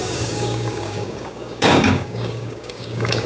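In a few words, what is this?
frying pan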